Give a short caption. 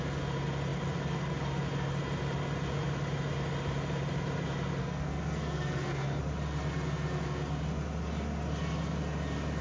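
A rice combine harvester's engine running steadily, a loud even drone.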